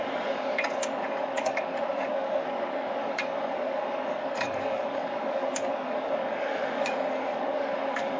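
Scattered light metallic clicks and ticks of a wrench and small parts being worked on the cylinder head of a Yamaha G2 golf cart engine, about one every second or so, over a steady background hum.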